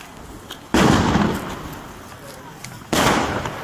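Two loud firecracker bangs, about two seconds apart, each trailing off over about a second, with a few faint pops between them.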